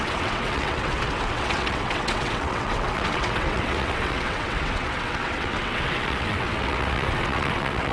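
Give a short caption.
Steady rain falling, an even hiss with scattered sharper drop ticks.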